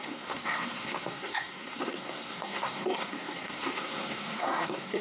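A flock of white domestic geese feeding from a basin of mash, with rapid pecking and clattering of bills in the feed. A goose honks at the start, and a few more calls come near the end.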